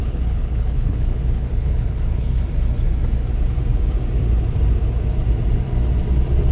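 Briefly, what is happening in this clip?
Steady low rumble of a car's engine and road noise, heard from inside the cabin, with a couple of short sharp ticks.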